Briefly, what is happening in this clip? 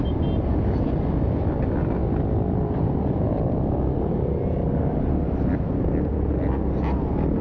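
Many dirt bike engines running and revving together at close range, with revs rising and falling over a steady dense engine noise.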